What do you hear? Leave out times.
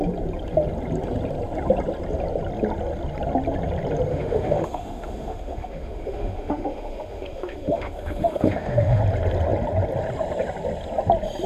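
Underwater scuba breathing heard through a camera housing: a steady low water rumble.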